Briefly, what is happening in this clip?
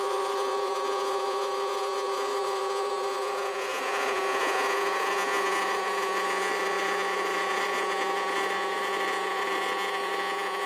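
Table-mounted router with a bearing-guided trim bit running steadily, cutting a wooden guitar neck blank to its template. The whine holds one steady pitch, and the cutting noise changes a few times as the wood is fed along the bit.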